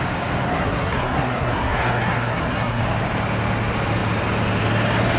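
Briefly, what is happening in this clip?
Golf cart running along a paved drive: a steady motor hum over even tyre and road noise.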